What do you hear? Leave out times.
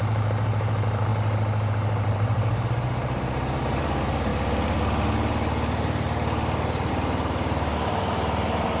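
Cessna 140's air-cooled four-cylinder piston engine and propeller running steadily at takeoff power through the takeoff roll and climb-out.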